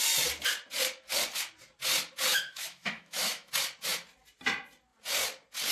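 Cordless drill boring into a wooden strip in short repeated bursts, about two a second.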